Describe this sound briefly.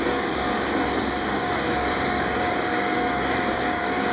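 Kubota B2100 compact tractor's three-cylinder diesel engine running steadily under load, driving a front-mounted Kubota B2660 snowblower as it throws snow.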